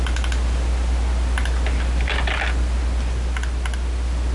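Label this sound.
computer keyboard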